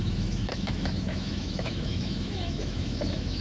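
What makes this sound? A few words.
ambience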